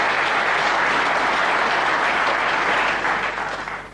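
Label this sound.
audience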